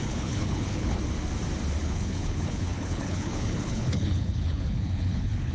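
Whitewater rushing through a river-raft ride's rapids channel: a loud, steady rush with a deep rumble underneath.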